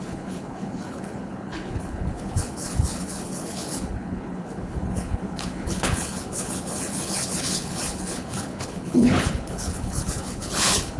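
Pencil scratching and rubbing on drawing paper in short repeated strokes, with a louder stroke about nine seconds in. A faint steady hum runs underneath.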